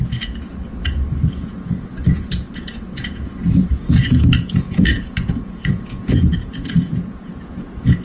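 Bare copper ground wires being gathered and lined up by hand in a metal electrical junction box: scattered light clicks and taps of wire against the box, with soft rubbing and handling thumps.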